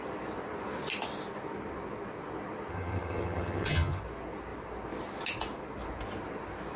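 Spring-loaded desoldering pump (solder sucker) at work on a capacitor's solder joints: a sharp double click about half a second in, a loud snap with a low thump about three and a half seconds in as the plunger fires to suck out molten solder, and another double click a second and a half later.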